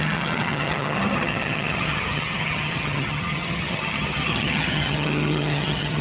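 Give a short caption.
Road traffic passing close by.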